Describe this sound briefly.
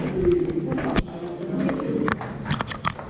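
Footsteps on metal spiral-staircase treads, many sharp taps and clanks as people walk down, over indistinct voices talking.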